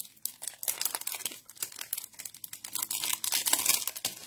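Clear plastic packaging crinkling and rustling in quick, irregular crackles as a die set is unwrapped by hand, loudest about three to four seconds in.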